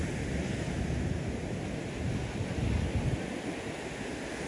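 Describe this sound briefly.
Ocean surf breaking on a sandy beach, a steady rushing wash of waves.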